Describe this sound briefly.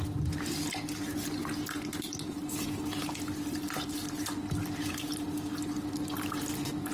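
Scattered drips and small wet clicks as a soaked cloth is handled and wrapped around the base of a sink faucet to treat mineral buildup.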